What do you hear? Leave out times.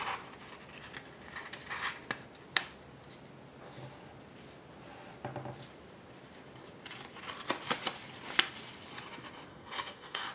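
Tissue foil origami paper being folded and creased by hand. It crinkles and rustles in irregular bursts.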